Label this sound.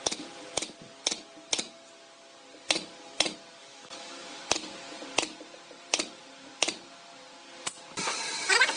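woodworking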